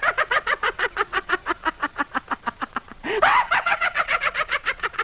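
A shrill, rapid cackle: short rising-and-falling pitched notes at about seven a second. It breaks off briefly about two and a half seconds in, starts again, then cuts off abruptly near the end.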